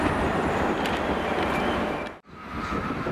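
GWR Class 43 HST diesel power car running past, a steady diesel rumble with rail noise. It cuts off abruptly about two seconds in. A steady thin whine then sets in as a Class 158 diesel unit approaches.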